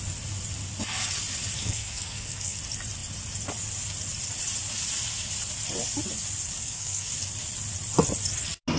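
Minced-beef kebabs sizzling steadily as they fry in a flat pan, with a light knock near the end.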